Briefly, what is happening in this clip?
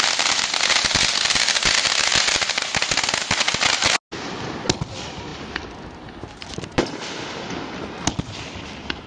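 Consumer fireworks: a few scattered sharp bangs.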